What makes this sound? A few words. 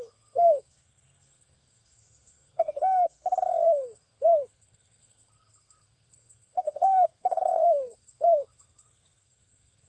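dove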